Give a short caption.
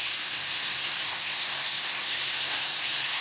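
Raw extra-lean ground beef sizzling in a preheated frying pan: a steady, even sizzle.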